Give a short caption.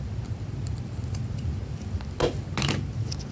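Plastic caps pulled off two glue sticks.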